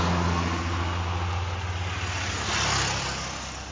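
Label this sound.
road traffic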